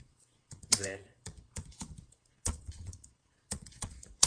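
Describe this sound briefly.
Typing on a computer keyboard: a run of irregular keystroke clicks, a few of them noticeably louder than the rest.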